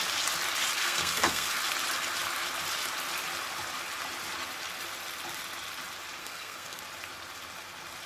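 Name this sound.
frying pan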